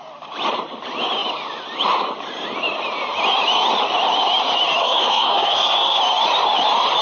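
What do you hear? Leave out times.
Electric RC monster truck (Helion Avenge 10MT XLR) driven hard on dirt and gravel: the brushless motor whines, its pitch warbling up and down with the throttle, over the rough noise of the tyres and drivetrain.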